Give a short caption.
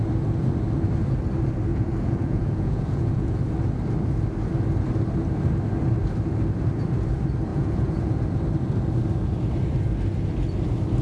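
Cabin noise of a Boeing 747-400 heard from a passenger seat: a loud, steady engine drone and rumble with a constant hum running through it.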